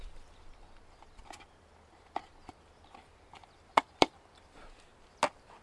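Firewood being chopped with a hand axe: five sharp, separate knocks, the two loudest close together about halfway through.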